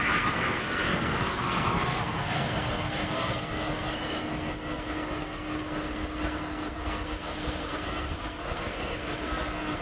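Boeing 777 jet engines at takeoff thrust as the airliner climbs away, a broad roar slowly fading with a whine that falls in pitch over the first couple of seconds.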